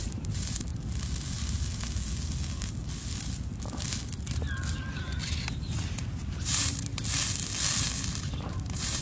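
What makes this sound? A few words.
twigs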